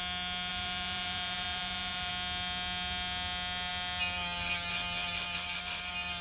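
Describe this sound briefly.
Dremel-type rotary tool with a cut-off wheel running at a steady high whine, grinding the solder barbs off small soldered metal transformer tubes. The rough grinding sound comes in two spells.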